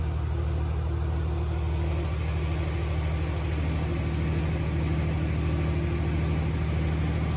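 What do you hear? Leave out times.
FG Wilson 750 kVA diesel generator set with its Perkins engine running steadily on test, a deep, even drone.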